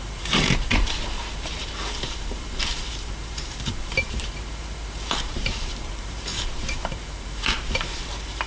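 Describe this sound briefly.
Flexcut roughing knife paring lime wood (basswood) by hand: many short slicing cuts at an irregular pace, some in quick runs, with gaps between them.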